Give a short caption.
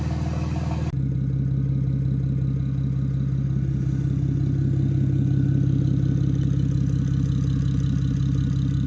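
BMW 335i turbocharged straight-six, converted to a single turbo, idling steadily.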